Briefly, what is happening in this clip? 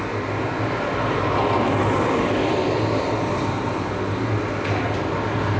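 Live electroacoustic improvisation of field recordings and processed radio.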